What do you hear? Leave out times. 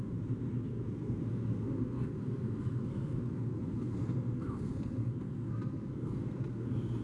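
Steady low drone of an Airbus A330-300 airliner's cabin during descent on approach: engine and airflow noise heard from a window seat, strongest as a low hum.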